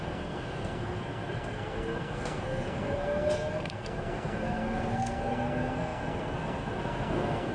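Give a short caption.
Interior running sound of a Keikyu New 1000 series train with a Mitsubishi full-SiC VVVF inverter. The inverter and traction-motor whine rises in pitch as the train gathers speed. It sits over steady rumble from the car, with occasional sharp clacks from the wheels and track.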